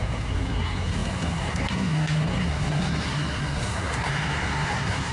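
Road traffic on a city street: cars running past with a steady low rumble, an engine hum holding through the middle, and a few sharp clicks.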